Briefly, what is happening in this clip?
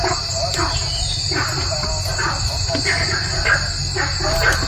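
Steady high-pitched chirring of insects, with faint irregular knocks and rustles scattered through it.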